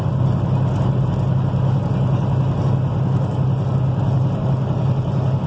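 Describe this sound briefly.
Steady in-cabin engine hum and road noise from a vehicle cruising along a road, with no change in pace.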